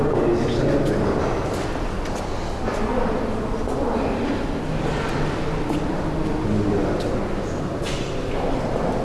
Sé e São Pedro, Evora, Portugal - Sé de Évora
Inside Sé de Évora (church), footsteps, people talking, resonant space, stereo, AKG MS setup. Canford preamp, microtrack 2496, June 2006
16 April 2007, ~16:00